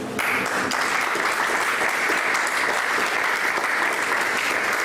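Applause from a small group clapping their hands, breaking out about half a second in and carrying on steadily.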